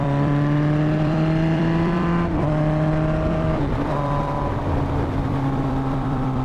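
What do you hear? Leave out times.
Sport motorcycle's inline-four engine heard from the rider's helmet microphone while riding, holding a steady note most of the time.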